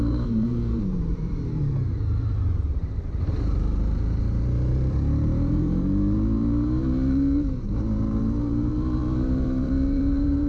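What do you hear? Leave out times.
Honda CB300R's 286 cc single-cylinder engine accelerating through the gears.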